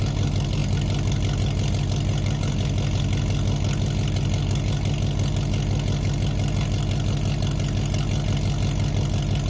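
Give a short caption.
Muscle car engine idling steadily in a large room, with a low-pitched tone.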